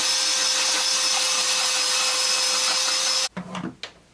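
Electric hand mixer running steadily, its beaters whirring through plum jam in a stainless steel bowl, switched off suddenly about three and a half seconds in; a few light knocks follow.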